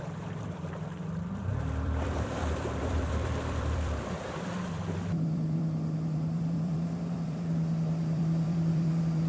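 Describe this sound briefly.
Yamaha 150 outboard running at idle.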